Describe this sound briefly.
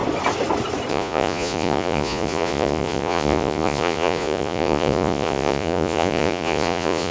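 Passenger car of a steam-hauled excursion train rolling along the track, heard from aboard: a steady rumble and rattle with many small clicks and clacks from the wheels on the rails.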